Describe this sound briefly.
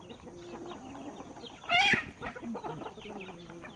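A free-range flock of hens and roosters clucking, with three short, loud calls.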